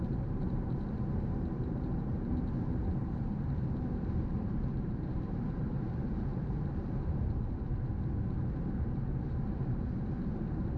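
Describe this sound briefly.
Steady road noise inside a car cruising at highway speed: tyres on pavement and the engine running, a continuous deep drone with no changes.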